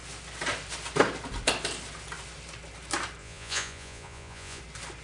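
Plastic packaging rustling and crinkling as it is pulled off a new trolling motor, with several sharp clicks and knocks from handling the motor's parts; the loudest come about one and a half seconds in.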